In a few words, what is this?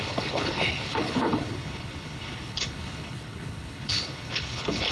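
handling sounds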